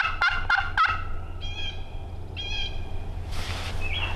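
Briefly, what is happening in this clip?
A wild turkey gobble.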